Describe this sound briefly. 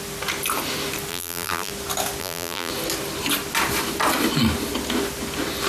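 Close-up chewing and crunching of gingerbread.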